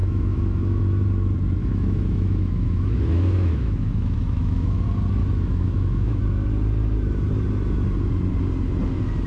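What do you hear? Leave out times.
Motorcycle engine running at a steady riding pace, mixed with road and wind noise.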